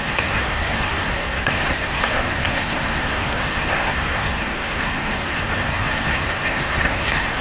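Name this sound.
knife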